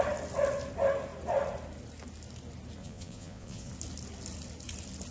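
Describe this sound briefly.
A dog barking: four quick barks.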